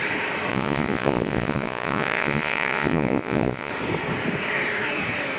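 Airliner jet engines running: a steady rush of noise with a faint steady tone underneath.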